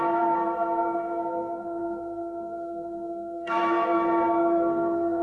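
A large bell tolled twice, about four seconds apart, each stroke ringing on and slowly dying away.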